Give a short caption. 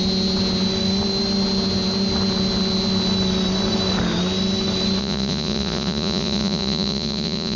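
TBS Discovery quadcopter's electric motors and propellers buzzing steadily in flight, with a high whine over a lower hum, picked up close by the camera on board.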